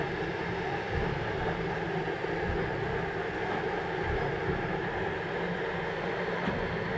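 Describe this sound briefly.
Steady rushing hiss at a narrow-gauge K-36 steam locomotive standing at a water tank while its tender is filled from the spout, with uneven low thumps underneath.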